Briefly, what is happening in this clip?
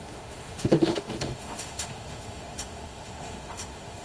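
Small scissors snipping through painted fabric: faint, scattered clicks of the blades closing.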